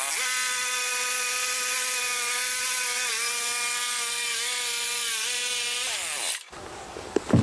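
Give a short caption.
Gas engine of a Woodland Mills HM122 portable bandsaw mill running steadily while its band blade cuts a spruce log. The pitch dips briefly a few times under load.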